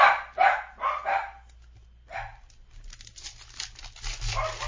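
A dog barking: a quick run of about four barks in the first second and a half, then one more about two and a half seconds in. After that comes the crinkling and tearing of a foil trading-card pack wrapper being opened.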